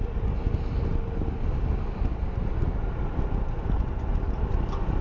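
Wind buffeting the camera's microphone while riding a SYM Cruisym 250 scooter, with its single-cylinder engine running steadily underneath.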